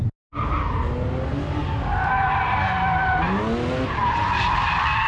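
Car drifting with its tyres screeching in a long, loud squeal, its engine revs dipping and then climbing about halfway through. The sound starts after a brief silent gap near the start.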